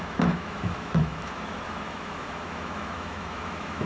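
A few hollow knocks of the white plastic body of an electric kettle being handled and turned over, the sharpest about half a second in and another just after a second, followed by quiet handling.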